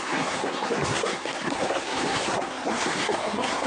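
Water splashing and running: a steady churning rush broken by many small irregular splashes.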